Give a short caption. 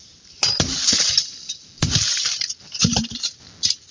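Split firewood pieces being set down and knocking against each other on a plastic tarp, with crinkling tarp rustles in between: an irregular run of knocks and clicks.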